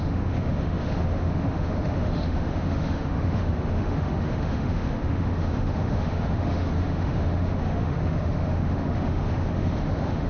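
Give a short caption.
Steady engine drone and road noise of a bus, heard from inside its passenger cabin, with a constant low hum and an unchanging tone running under the noise.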